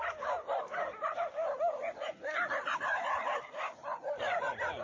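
A pack of dogs barking and yipping at once, many short barks overlapping one another in a steady run.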